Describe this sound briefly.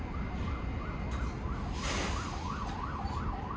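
An emergency-vehicle siren yelping.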